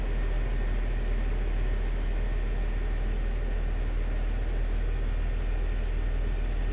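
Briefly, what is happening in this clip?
Engine of a Cadillac Gage V-100 armored car, heard from inside the cabin.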